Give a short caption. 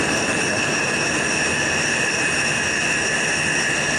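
Steady night chorus of insects: several shrill high tones held without a break over a constant hiss.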